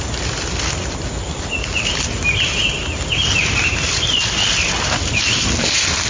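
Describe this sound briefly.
Footsteps and rustling in dry leaf and pine-needle litter, with scattered clicks, as a nylon poncho is handled and its corners staked to the ground. A steady high insect hiss runs underneath.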